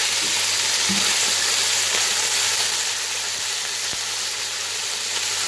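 Beef masala frying in oil in a pot, sizzling with a steady hiss, with raw rice just added on top.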